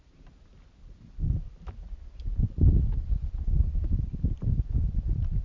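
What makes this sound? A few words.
footsteps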